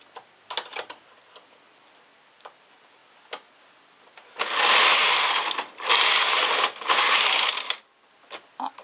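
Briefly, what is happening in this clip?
Knitting machine carriage being pushed across the metal needle bed.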